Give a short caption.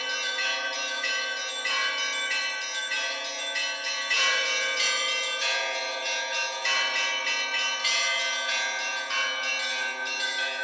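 Russian church bells rung by a bell-ringer in a continuous evening peal, heard close up in the belfry: small bells struck in rapid patterns over the steady ringing of larger bells.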